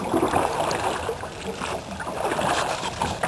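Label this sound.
rowing oars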